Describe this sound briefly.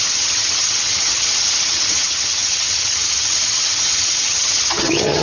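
Compressed air hissing steadily out of a bleed valve on the air compressor's tank.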